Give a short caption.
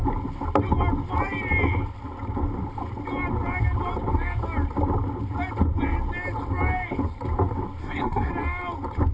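Dragon boat crew paddling at race pace, about 70 strokes a minute, the paddle blades splashing through the water. Voices call out over the strokes throughout.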